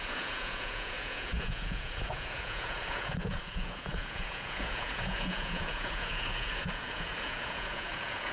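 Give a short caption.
Indoor water-park din.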